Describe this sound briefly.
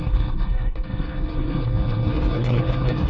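Porsche 997.1 GT3's flat-six engine running hard on track, its note climbing slowly in pitch as the car accelerates. Heavy wind and road rumble are heard inside the cabin.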